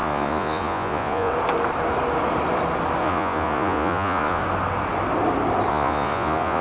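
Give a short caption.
Steady city road traffic noise from cars, trucks and buses, with a few brief louder sounds over it.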